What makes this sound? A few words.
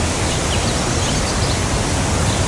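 river water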